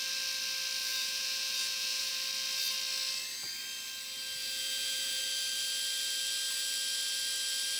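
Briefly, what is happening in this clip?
Small rotary handpiece with a diamond cutting disc whining steadily as it grinds down a rabbit's overgrown incisors, trimming teeth grown out of line from malocclusion.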